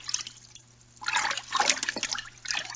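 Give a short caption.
A steady rush of flowing water.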